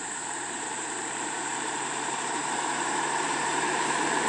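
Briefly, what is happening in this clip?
Steady high-pitched insect drone from the roadside forest.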